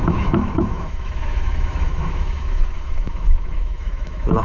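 Dirt bike engine running at low revs as it rolls slowly over a muddy track, with a steady low rumble and wind buffeting on the helmet microphone.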